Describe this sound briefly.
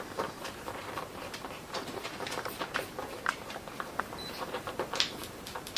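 Nine-day-old Pembroke Welsh Corgi puppies suckling at their mother: a busy patter of small wet clicks and smacks from the nursing mouths.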